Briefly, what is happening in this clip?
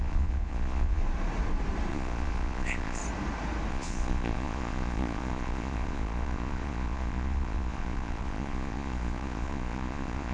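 Cabin noise inside a Solaris Urbino 18 IV electric articulated bus on the move.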